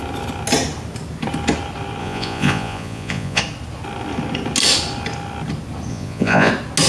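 Small metal clicks and taps from a pin and dental pick working against the metal receiver and fire-control parts of a GHK AK airsoft rifle as the front pin is fed through, with two sharper clicks about five and seven seconds in. A faint steady hum runs underneath.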